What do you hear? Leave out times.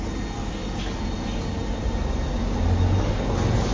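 Glasgow Subway train pulling away from the platform.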